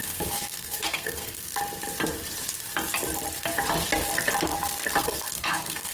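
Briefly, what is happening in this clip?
Shallots and garlic cloves sautéing in a little oil in a stainless steel pan, a steady sizzle, while being stirred, with many small clicks and scrapes of the utensil and the pieces against the metal.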